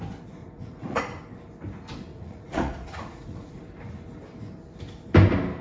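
Kitchen cupboard doors knocking shut during tidying up: three knocks, the last and loudest a bang about four and a half seconds in.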